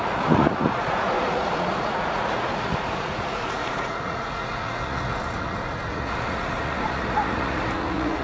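Engine of a GMC C7500 digger derrick truck running steadily.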